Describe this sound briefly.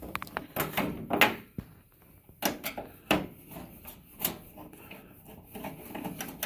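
Screwdriver working screws out of the stainless-steel lower front panel of a Rancilio Classe 5 espresso machine: irregular sharp metallic clicks and taps of the tool against the screws and the panel.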